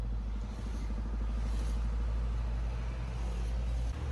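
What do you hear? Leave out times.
Sand-hauling truck's diesel engine running with a steady low rumble.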